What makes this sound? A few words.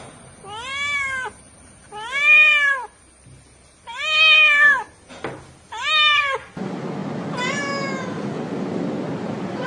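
cat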